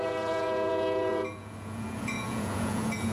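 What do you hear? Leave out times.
Diesel freight locomotive's horn sounding a chord in a series of blasts.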